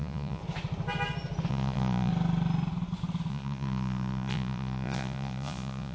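Motorcycle engine running close by with a rapid low pulsing, swelling louder for a second or so before easing off, and a short horn toot about half a second in.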